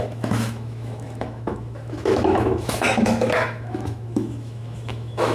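Metal kitchenware clinking and knocking against an aluminium kadai of dal, in a few short sharp clicks about half a second and half a second in, then louder clattering in the middle and again near the end, over a steady low hum.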